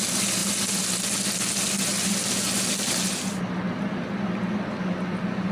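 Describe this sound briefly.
Food frying in oil in a pan, a crackling sizzle of fine pops.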